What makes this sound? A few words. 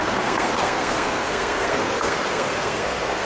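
insects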